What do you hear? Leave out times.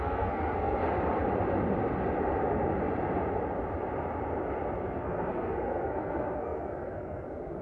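Boeing 737 jet engines running loud during the landing rollout.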